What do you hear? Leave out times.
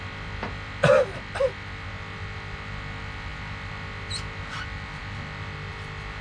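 A steady mechanical hum holding several level tones, with a few scattered short knocks and clicks.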